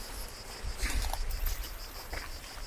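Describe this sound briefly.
A steady, high-pitched chorus of insects chirring in dry scrub, with footsteps and scattered sharp clicks and crunches of a hiker walking on a stony trail.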